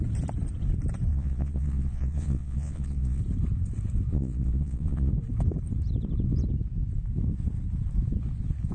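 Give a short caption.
Hoofbeats of a young Quarter Horse mare cantering under a rider on dirt ground, over a steady low rumble.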